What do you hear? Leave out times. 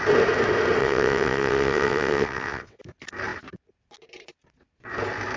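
Small metal lathe running, its cutting tool turning down a metal bar held between chuck and tailstock centre. The sound comes in three stretches, each cutting off abruptly to silence.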